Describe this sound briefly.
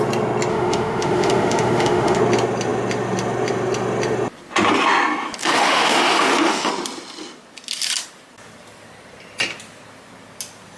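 Miras MS100-OAF air fryer running with a steady motor and fan hum that switches on and cuts off abruptly.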